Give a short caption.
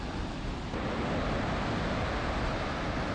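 Wind buffeting the microphone over the steady wash of surf on the beach, a continuous rushing rumble with no distinct events.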